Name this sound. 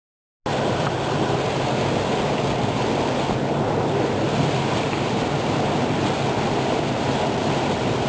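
waterfall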